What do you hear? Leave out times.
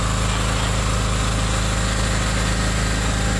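An engine running steadily with a deep, even hum throughout.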